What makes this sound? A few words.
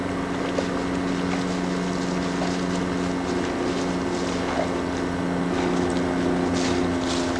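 engine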